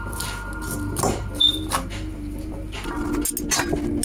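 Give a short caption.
Metal salad servers clinking and scraping against a stainless steel bowl as a salad is tossed, with a few sharp clinks.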